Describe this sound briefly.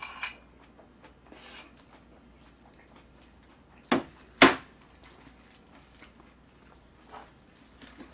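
Close-up eating of jjajang noodles: chopsticks clicking against a ceramic bowl and tray, with slurps and chewing.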